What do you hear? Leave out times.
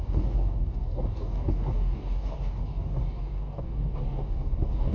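Jeep Wrangler JK driving slowly over a wet dirt trail, heard from inside the cab: a steady low rumble of engine and tyres under wind and rain noise.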